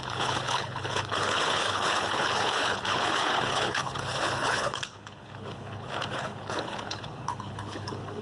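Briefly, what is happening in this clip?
Clear plastic packaging crinkling and crackling as a bike rack is pulled out of its wrapping and box by hand, with a few louder knocks and scrapes.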